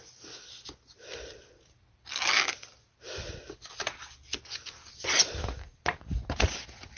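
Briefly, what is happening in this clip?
Paper rustling and crinkling in irregular bursts as sheets of a drawing pad are turned over and handled.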